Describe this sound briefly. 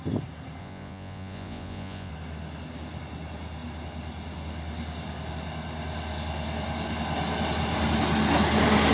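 Two EMD SD40-2 diesel locomotives running light pass close by.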